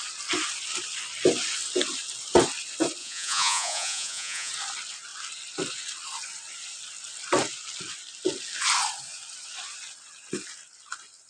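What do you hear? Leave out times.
Wooden spatula stirring spinach and meat in a frying pan.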